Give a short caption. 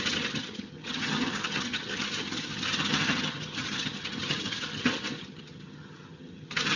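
Plastic freezer bag crinkling and rustling as browned ground beef is shaken and squeezed out of it into a slow cooker, with many small clicks and crackles.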